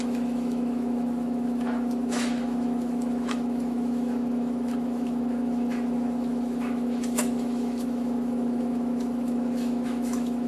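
A steady appliance hum throughout, with a few short scrapes and taps of a spatula against a stainless steel mixing bowl as soft cream cheese filling is scooped out and dolloped into a baking pan.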